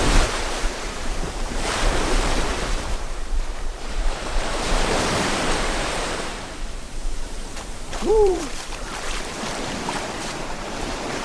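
Small sea waves breaking and washing up on a sandy beach, the wash rising and falling every few seconds, with wind rumbling on the microphone.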